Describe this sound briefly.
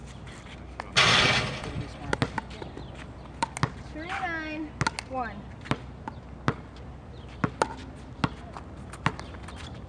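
Pickleball paddles striking a plastic pickleball in rallies.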